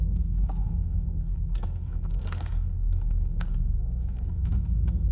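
Irregular clanks and rattles of a folding playard's frame being wrestled with, over a low, steady rumbling drone.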